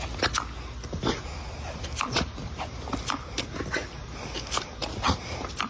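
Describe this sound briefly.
A dog giving about ten short, sharp barks at irregular intervals, over the steady hiss of water spraying from a garden-hose nozzle.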